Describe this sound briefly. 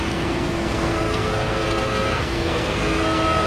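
Truck-mounted Billy Goat debris loader running steadily as leaves are fed into its intake hose.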